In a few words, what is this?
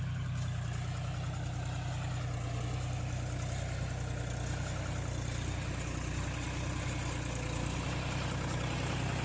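tractor engine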